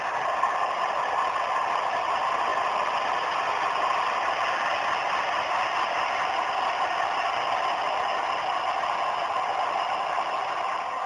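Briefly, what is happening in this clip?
Model diesel locomotive running along its track.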